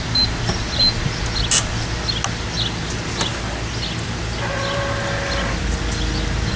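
Wind rumbling on the microphone with scattered faint clicks and one sharp click about two seconds in. Around four and a half seconds in, a brief electric whine of about a second comes from the remote-controlled Minn Kota trolling motor as it turns the boat.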